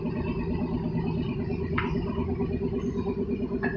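An engine running steadily at idle, a fast-pulsing hum, with two short clicks, about two seconds in and near the end.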